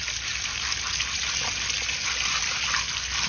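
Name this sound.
water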